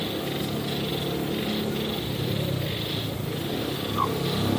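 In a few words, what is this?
chicken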